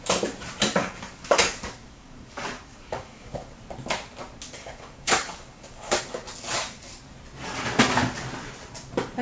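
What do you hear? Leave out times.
Hands handling and opening trading-card packaging: crinkling wrappers and cardboard, with many sharp clicks and rustles.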